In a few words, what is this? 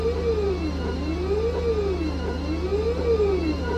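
3D printer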